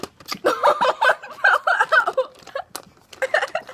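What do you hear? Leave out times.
Chewing and crunching of mouthfuls of Warheads hard sour candies.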